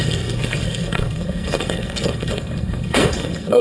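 A mountain bike being walked down rough stone steps, then about three seconds in one sharp, loud knock as the bike strikes something hard. The rider takes it for the frame hitting.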